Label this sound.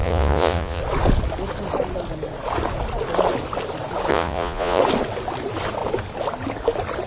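water splashing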